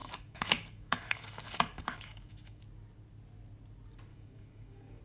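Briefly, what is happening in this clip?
Paper packaging insert being handled and pulled out of a clear plastic tray, in short bursts of rustling.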